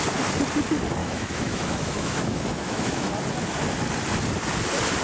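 Sea waves washing and wind buffeting the microphone, a steady rushing noise.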